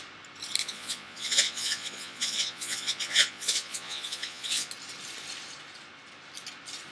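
Crumpled aluminium foil nail wraps crinkling and rustling as they are handled and gathered up. The crackling is dense for the first few seconds, then thins out to a few light crinkles near the end.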